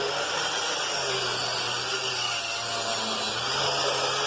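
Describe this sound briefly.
Cordless drill spinning a wire cup brush against the metal base of an old drill press stand, a steady whir of the motor under the scratchy hiss of the bristles scrubbing off rust and grime.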